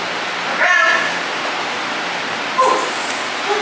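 A dog whining, two short high-pitched whines: a louder one about a second in and a shorter, fainter one near three seconds.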